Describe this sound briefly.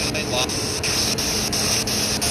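Steady hiss, strongest in the high range, with faint voices talking in the background.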